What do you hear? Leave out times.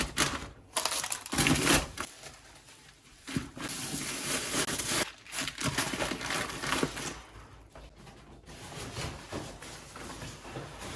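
Rustling and crinkling of backpacking gear and bags being handled and packed, with irregular clicks and knocks.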